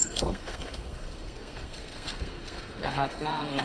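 Mountain bike rolling on asphalt, with a steady low rumble of tyre and wind noise on the action-camera microphone. About half a second in there is a single clunk as the bike goes over a painted speed bump.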